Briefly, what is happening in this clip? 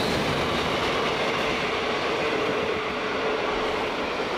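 Steam locomotive R707 approaching and passing with its train of carriages.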